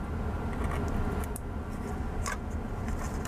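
Small plastic model parts and metal tweezers being handled while taped-in pieces are worked loose, giving a few sharp clicks and taps over a steady low hum.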